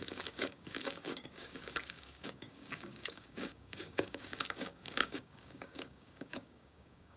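Fluffy slime squeezed and kneaded by hand, making irregular crackling, crunchy pops that stop abruptly near the end.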